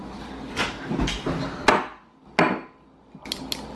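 Two sharp knocks as things are set down on a wooden table, about two and two and a half seconds in. Near the end comes a quick run of small metallic clicks as a handheld can opener is handled over a metal can.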